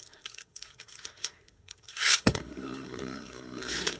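A few small plastic clicks, then a Beyblade launcher's ripcord pulled with a short rush, and the top lands with a sharp clack on the glass stadium floor. It then spins with a steady, pitched hum, with a brief louder scraping rasp about four seconds in.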